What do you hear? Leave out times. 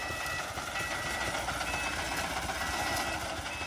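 Loaded công nông dump truck reversing.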